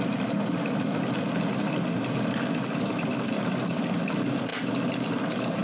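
Bosch TWK 70B03 glass electric kettle at a full boil, its water bubbling with a steady low noise that is fairly quiet for a kettle. About four and a half seconds in comes a single sharp click: the kettle switching itself off at the boil.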